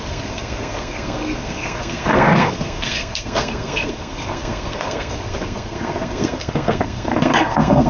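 Handling noises from fitting a trimmer carburetor and its throttle cable by hand: small clicks and knocks of metal and plastic parts and a screwdriver, with one louder knock about two and a half seconds in and a few quick clicks near the end.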